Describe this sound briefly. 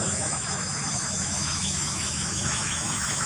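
Insects chirring steadily in a high-pitched outdoor chorus.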